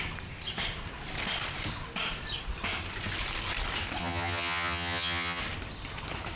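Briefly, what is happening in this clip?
Dry sticks and bark being handled and fed into a wood fire in a clay hearth, giving scattered faint clicks and snaps. Birds chirp in the background in short runs of high notes.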